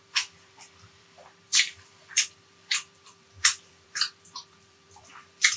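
Eating sounds of a person chewing: wet mouth smacks and clicks, about eight sharp ones at irregular intervals.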